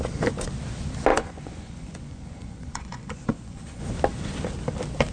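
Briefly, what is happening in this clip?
Hand Phillips screwdriver driving screws into the refrigerator solenoid's metal mounting bracket: faint scattered clicks and scrapes.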